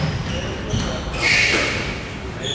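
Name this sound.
squash ball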